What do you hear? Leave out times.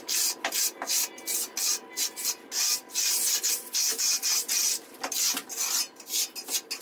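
Hand trowel scraping across wet, freshly poured concrete in many short, irregular strokes as the slab is finished.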